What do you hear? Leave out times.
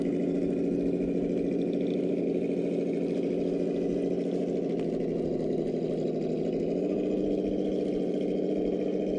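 Traxxas TRX-4 Defender RC rock crawler running, with a steady engine-like drone that dips and rises in pitch with the throttle.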